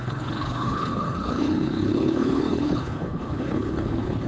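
Motorcycle engine running as the bike is ridden along a road, with wind noise on the microphone; the engine note swells briefly in the middle.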